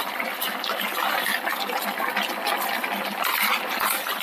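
Chickpea curry boiling in a pan, a steady bubbling with small pops, and a couple of sharper clicks of a spoon against the pan near the end as ground chickpea paste is added.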